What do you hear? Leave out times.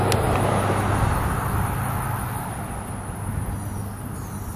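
A vehicle passing by.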